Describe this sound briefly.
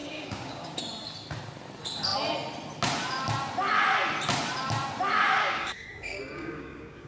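Volleyball rally: repeated sharp hits of the ball off players' hands and arms, a few of them loud, mixed with near-constant shouting and chatter from players and spectators, echoing in a large covered court.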